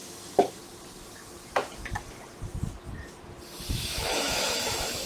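Two sharp taps about a second apart, then a deep breath drawn in that lasts about two seconds, as he settles before chanting.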